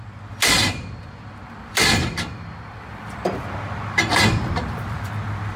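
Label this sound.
hammer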